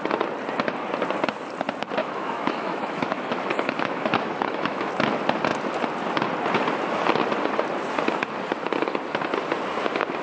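Aerial fireworks shells bursting in quick succession: a dense, continuous run of bangs and crackles.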